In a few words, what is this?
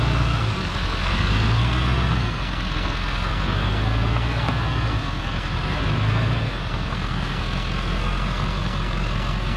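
diesel engine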